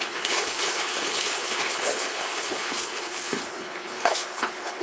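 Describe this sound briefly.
Hand pump spray bottle misting water into a snake enclosure, several short hissing squirts with droplets pattering on the bark substrate and the hide rock.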